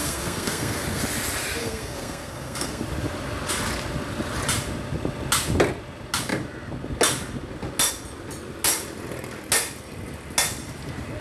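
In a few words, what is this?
hammer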